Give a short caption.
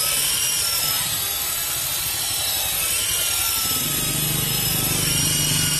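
Corded electric drill spinning a round scrubbing brush against a wet carpet.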